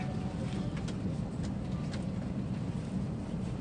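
A steady low rumble with a few faint knocks.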